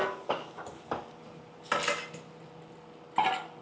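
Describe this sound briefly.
A cooking spoon clinking and scraping against a pan in irregular strokes, some ringing briefly, as spice powders are stirred into fried bitter gourd.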